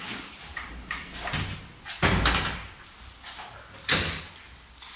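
A heavy plywood workbench on casters rolled out over a concrete floor: a low rumble of the wheels with small knocks, a heavy thud about two seconds in, and a sharp knock about a second and a half later.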